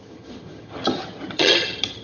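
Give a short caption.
Kitchen knife chopping through food onto a plastic cutting board.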